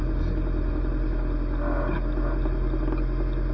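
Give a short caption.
Junior banger race car engine running hard under load, a continuous low drone.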